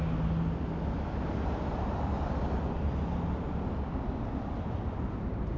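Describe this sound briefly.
Street traffic: several cars pass one after another, over a constant low rumble of road noise.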